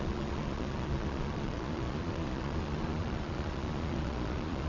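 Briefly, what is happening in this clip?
Steady rushing noise of a small boat under way.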